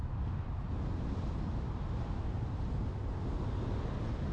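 Steady rush of a moving car's road and wind noise, with a deep rumble of wind buffeting the microphone.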